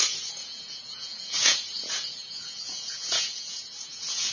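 Night insects, crickets among them, keep up a faint, steady, high-pitched pulsing chorus. A few faint short rustles of tackle being handled sound through it.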